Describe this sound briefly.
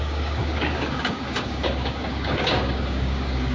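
Kobelco SK200 hydraulic excavator's diesel engine running steadily under load as it digs and swings.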